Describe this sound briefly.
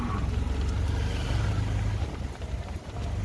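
Steady low engine rumble with wind buffeting the microphone, as heard riding in a moving vehicle.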